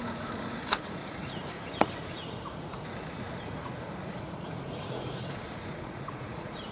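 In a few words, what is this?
birds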